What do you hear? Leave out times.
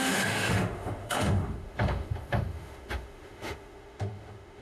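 Power drill running steadily in two bursts.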